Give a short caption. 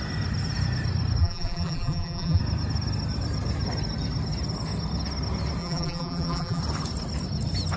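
Insects trilling steadily in two high, continuous tones over a low rumble of outdoor background noise.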